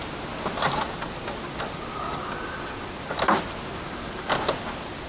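A few faint, scattered plastic clicks and ticks from a cable tie and wires being handled, with one sharper click about three seconds in.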